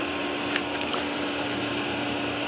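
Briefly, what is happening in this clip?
Steady hum and hiss of background noise.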